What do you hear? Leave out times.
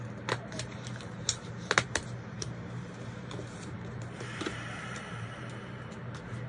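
Handling of small objects at a desk.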